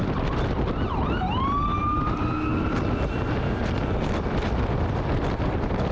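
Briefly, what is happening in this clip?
Steady wind rush on the microphone and road noise from a Yamaha Ténéré 700 cruising at highway speed, its 689 cc parallel-twin engine running underneath.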